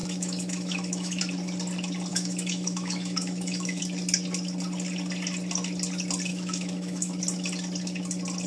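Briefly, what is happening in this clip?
Aquarium water trickling and bubbling with fine dripping ticks, over a steady low electrical hum from the tank's equipment.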